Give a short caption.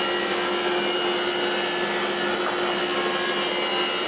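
Power woodworking machine running steadily while cutting wood, with a steady hum under the cutting noise.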